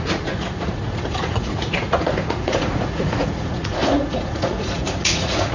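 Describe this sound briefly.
Cardboard box and packaging being opened and handled by hand: scattered light rustles, scrapes and taps of cardboard flaps and contents.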